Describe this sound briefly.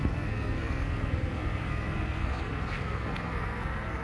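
Small petrol engine running steadily at constant speed, an even drone with no change in pitch.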